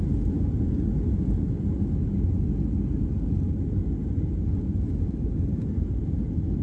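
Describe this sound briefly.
Cabin noise of a jet airliner rolling down the runway after touchdown: a steady low rumble from the engines and the wheels on the runway.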